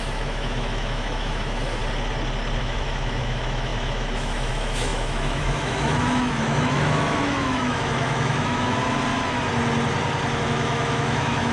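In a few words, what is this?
back-up alarm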